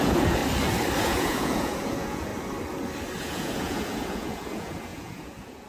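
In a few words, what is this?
ocean waves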